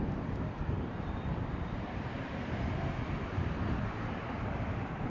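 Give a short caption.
Steady road traffic noise on a city street, with wind buffeting the microphone.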